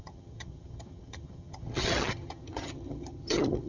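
Scooter turn-signal flasher relay clicking steadily as the indicators blink, a sign that the original flasher unit is working again. There is a short rustle about two seconds in and a sharper knock near the end.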